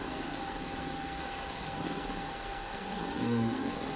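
Steady background hiss of room tone with a faint steady whine, and a short hesitant 'uh' from the man about three and a half seconds in.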